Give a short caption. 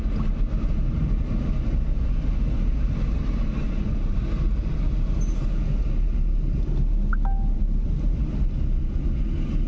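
Steady low rumble of car engine and road noise heard inside the cabin as the car climbs a winding hill road.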